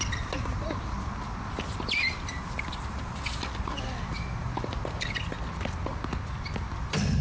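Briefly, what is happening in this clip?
Tennis play on an outdoor hard court: scattered sharp taps of tennis balls bouncing and being struck, and footsteps on the court, over a steady low rumble.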